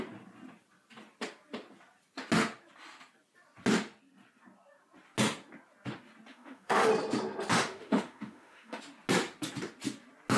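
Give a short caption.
Small toy basketball bouncing on the floor and striking an over-the-door mini hoop, a long irregular run of sharp knocks that ring briefly in the small room. Some knocks come in quick runs as the ball bounces a few times.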